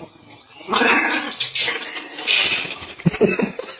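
Small dog vocalizing: a rough, noisy stretch in the middle, then a few short, sharp calls near the end.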